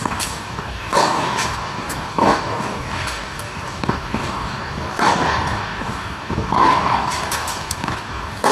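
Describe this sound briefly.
Tennis balls struck back and forth with rackets in a baseline rally on an indoor hard court, with ball bounces between the hits.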